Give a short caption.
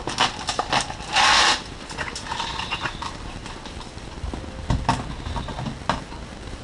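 A few short grinding clicks from a hand salt grinder.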